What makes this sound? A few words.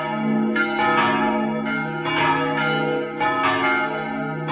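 church bell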